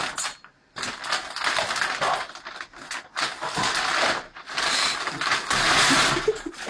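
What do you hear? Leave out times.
A paper shopping bag crinkling and rustling loudly as a cat moves about inside it.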